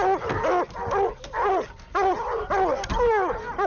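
Bear-hunting hounds barking loud and close in quick succession, about three barks a second.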